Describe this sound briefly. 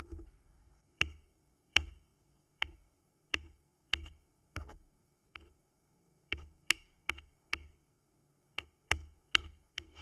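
A thin black stick tapping on the top of a Rode NT-USB Mini microphone's mesh grille, about fifteen separate taps at an uneven pace.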